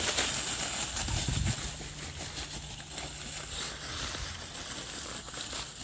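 M35A2 6x6 army truck's engine idling with a low, steady hum, under crackling footsteps over cut sugar cane leaves.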